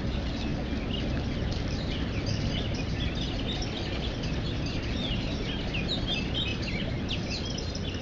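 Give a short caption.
Forest ambience: many small birds chirping and twittering throughout, over a steady background hiss.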